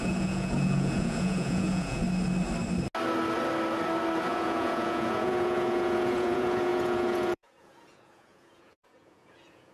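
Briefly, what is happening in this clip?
Loud, steady engine and machinery noise on an airport apron and inside an apron shuttle bus: a constant high whine over a low hum.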